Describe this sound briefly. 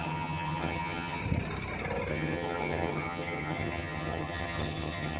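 Small vehicle engine running while driving along a road, with road and wind noise.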